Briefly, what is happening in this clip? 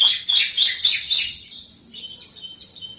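Bar-winged prinia (ciblek) singing.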